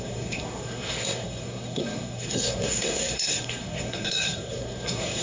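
Chopsticks clinking and tapping against plates and tableware, a string of short clinks, the loudest about three and a half seconds in, mixed with noodle slurping and chewing. A steady low hum runs underneath.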